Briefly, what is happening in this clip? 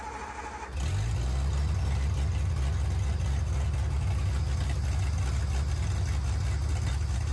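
1935 International C-30 truck engine being started.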